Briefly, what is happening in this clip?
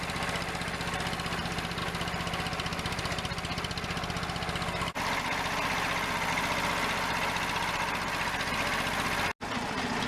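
1964 Deutz D15's single-cylinder air-cooled diesel engine running steadily under load, pulling a plough through soil. The sound changes abruptly a few times.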